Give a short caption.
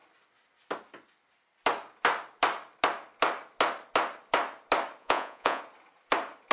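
Mallet blows hammer-forming the edge flange of a 0.025-inch aluminum wing rib over a clamped form block.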